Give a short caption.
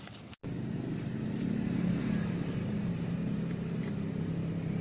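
Paper and plastic rustling and crinkling as a kitten rummages through a heap of waste newspaper.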